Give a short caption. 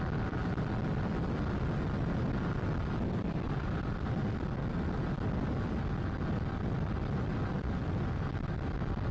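Heavy wind rushing over the microphone on a Yamaha R15 V3 at about 120 km/h.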